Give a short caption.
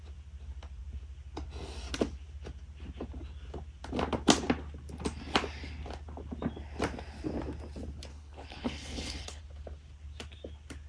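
Sheets of sandpaper being slipped into the plastic pockets of an accordion file folder.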